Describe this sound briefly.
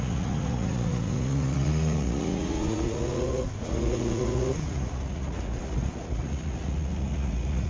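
Yamaha MT-09's three-cylinder engine under way, its pitch climbing through the revs and dropping back at each gear change.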